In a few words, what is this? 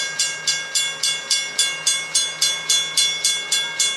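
crossing bell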